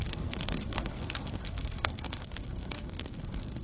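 Smouldering burn pile of scrap wood crackling, with sharp irregular pops several times a second over a low steady rumble.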